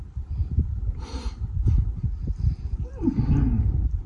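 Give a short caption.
Close-miked eating of saucy spicy noodles: wet chewing and mouth sounds, with a few short sharp slurps.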